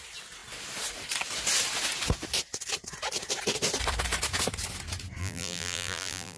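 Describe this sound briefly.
Knife cutting and tearing through the soft, fibrous layers of a banana plant trunk: irregular crisp tearing and scraping strokes.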